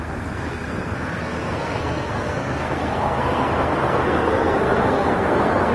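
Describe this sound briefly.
Distant diesel locomotives of a double-stack intermodal freight train rumbling steadily, growing gradually louder as the train approaches.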